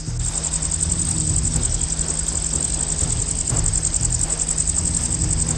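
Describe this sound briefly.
Insects chirring in a field.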